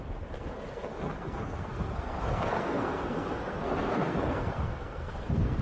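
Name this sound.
waves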